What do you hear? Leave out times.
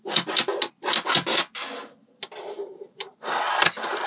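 Small neodymium magnetic balls clicking sharply as they snap together into strips and panels, often several clicks in quick succession, between stretches of rubbing and scraping as the ball strips slide over the tabletop.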